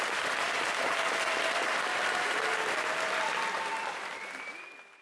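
Audience applauding, with a few voices calling out through the clapping; the sound fades out near the end.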